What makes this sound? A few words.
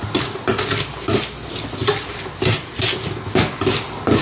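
spoon and bowl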